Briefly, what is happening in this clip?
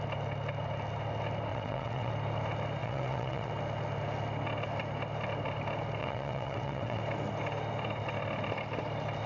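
Internal combustion engine and drivetrain of a two-foot gauge geared locomotive running under way, heard from beneath the frame beside the driveshaft.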